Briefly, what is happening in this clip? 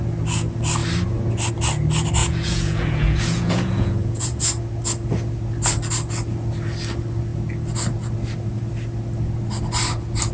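Wooden pencil strokes scratching on drawing paper: faint, short strokes in quick irregular clusters as lines are drawn.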